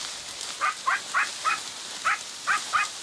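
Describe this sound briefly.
Podenco Andaluz hounds yelping in quick runs of three to six short, high-pitched barks, about five runs in all, over a steady high hiss. It is the baying the hounds give while trailing a rabbit through the reeds.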